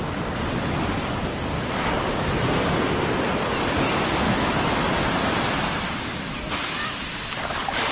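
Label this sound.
ocean waves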